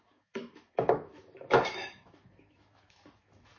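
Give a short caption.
A person eating close to the microphone: chewing and mouth noises, lettuce leaves crackling as they are handled, and light clinks of chopsticks and tableware.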